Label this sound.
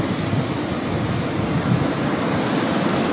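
noise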